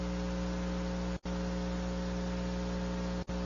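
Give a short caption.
Steady electrical hum on the audio line, a stack of low tones over faint hiss.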